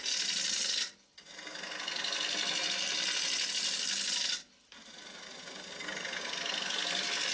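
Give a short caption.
Swept-back bowl gouge cutting into a wooden bowl blank spinning on an electric lathe: a hissing cut in about six passes, each swelling as the tool bites deeper and stopping suddenly as it lifts off. These cuts even out the bottom of the bowl.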